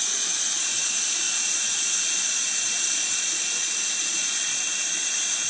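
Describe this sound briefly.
Dental suction tip at the mouth hissing steadily as it draws air from the laser site.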